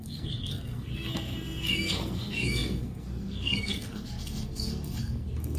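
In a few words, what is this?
bird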